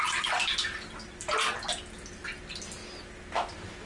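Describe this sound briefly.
Wet sounds of soapy water and lather, splashing and squishing in a few short bursts.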